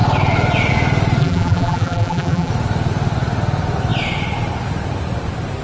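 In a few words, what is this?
motorcycle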